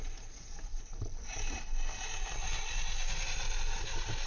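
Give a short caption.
Micro RC rock crawler's small electric motor and gear train running.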